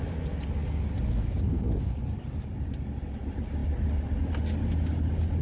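Steady low engine and road rumble heard from inside a moving vehicle's cabin as it drives along.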